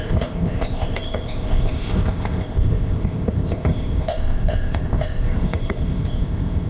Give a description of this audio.
Kuhglocken, Alpsommer, keine Hirten sichtbar, elektrischer Zaun, ein Bergmarathonläufer kreuzt, so schnell sind wir nicht.